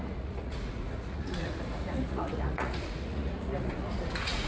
Sun Yat-Sen Memorial Hall - Guard ceremony
In the hall of the Guard ceremony, Sony PCM D50 + Soundman OKM II
Taipei City, Taiwan